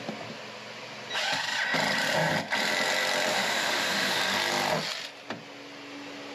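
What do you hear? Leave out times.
Cordless drill driving screws into a 2x4 board, running in two bursts.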